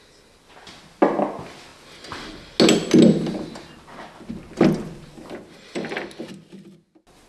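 Several hard knocks, about five in all, each with a short ringing tail: steel parts and tools being handled at a metal lathe's chuck.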